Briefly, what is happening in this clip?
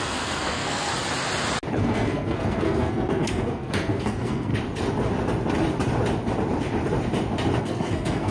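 Heavy hail and rain falling, a dense continuous clatter of hailstones.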